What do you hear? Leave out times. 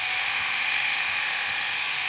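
Battery-powered washing water gun spraying: its small electric pump runs with a steady whine over the hiss of the spray.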